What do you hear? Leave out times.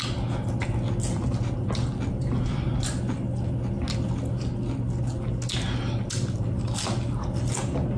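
Close-up crunching and chewing of nacho tortilla chips.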